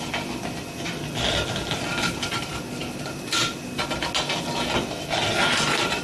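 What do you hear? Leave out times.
Hand deburring of a freshly machined exhaust manifold flange: irregular light scrapes and clicks of a deburring tool along the port edges, with the metal part knocking and shifting on a steel bench.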